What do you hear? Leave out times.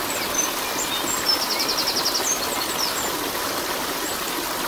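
Steady rush of a flowing stream.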